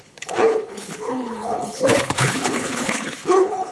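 Dogs whining and barking in short calls. About two seconds in comes a sudden clatter and splash as ice and water are dumped out of a plastic bucket onto frozen ground.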